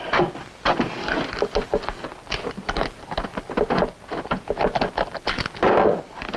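Scattered metal clicks and knocks as a key is worked in a leg iron and the shackle and chain are taken off a man's ankle, with a louder clatter about five and a half seconds in.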